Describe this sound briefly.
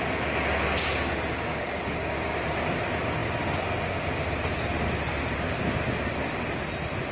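Sri Lanka Railways Class M11 diesel locomotive passing with a passenger train.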